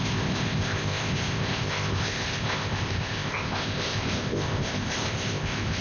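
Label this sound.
freight train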